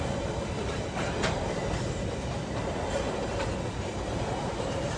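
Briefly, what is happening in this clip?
Freight train of hopper cars rolling past close by: a steady rumble and rattle of steel wheels on the rails, with scattered clanks and a faint high wheel squeal.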